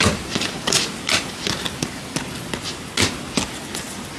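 Bowman Chrome trading cards being flipped through by hand, each stiff card slapping off the stack with a short click. About a dozen irregular clicks, the loudest in the first second and a half and one a little past three seconds, thinning out toward the end.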